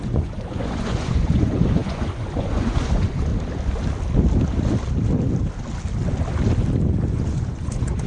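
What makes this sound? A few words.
kayak paddle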